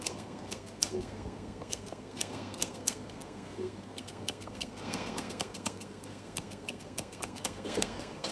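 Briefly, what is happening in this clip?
Hairdressing scissors snipping faintly in quick runs of small clicks over a comb, cutting short dry hair to blend the finished haircut.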